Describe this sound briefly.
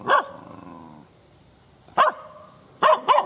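An Indonesian village dog (anjing kampung) barking loudly and angrily.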